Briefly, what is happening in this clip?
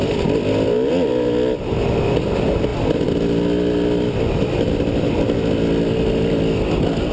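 Motorcycle engine running under way, its pitch rising and falling over and over as the throttle opens and closes, over a steady rush of riding noise.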